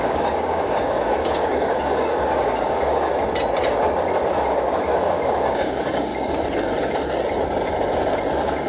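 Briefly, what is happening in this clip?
MSR DragonFly liquid-fuel camp stove burning under a frying pan with a loud, steady rushing noise.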